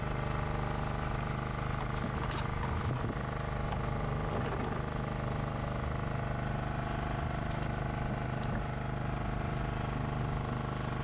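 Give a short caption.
An engine idles steadily at an even speed throughout.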